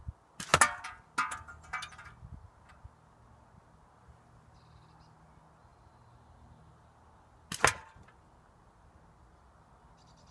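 Two air rifle shots about seven seconds apart, each a sharp crack as the pellet hits a tin can. The first is followed by two lighter metallic knocks from the struck can.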